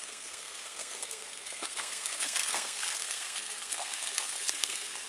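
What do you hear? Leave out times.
Shallow stream trickling steadily over rock, with a German Shepherd's paws splashing through the water in several short bursts.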